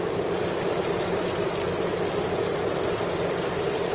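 A fishing boat's engine running with a steady drone.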